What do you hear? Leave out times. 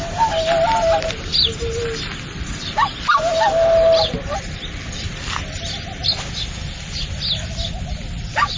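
Swans calling.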